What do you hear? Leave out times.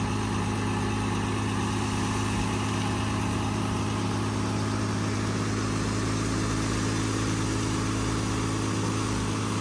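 Heavy construction machine's diesel engine running at a steady speed with a constant low note.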